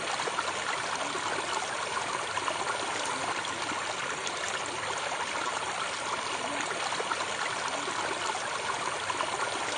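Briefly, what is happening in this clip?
Steady rush of moving water, an even hiss-like splashing with no single splashes standing out.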